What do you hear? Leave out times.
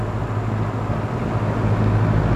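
Galaxy box fan running: a steady motor hum under the rush of moving air.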